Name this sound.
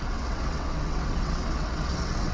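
truck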